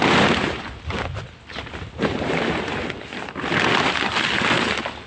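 Plastic cover sheeting rustling and crinkling in three swishes as it is pulled back off seedling beds.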